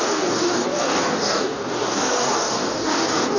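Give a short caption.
A duster rubbing across a whiteboard in quick, repeated wiping strokes as marker writing is erased.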